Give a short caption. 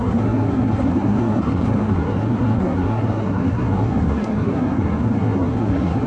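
On-board sound of a 2007 MCI D4500CL coach's Caterpillar C13 ACERT straight-six diesel running under way, heard from inside the cabin as a steady low engine drone.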